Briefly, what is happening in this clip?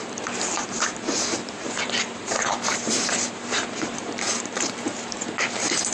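Boston Terrier puppy chewing and gnawing a plush stuffed toy.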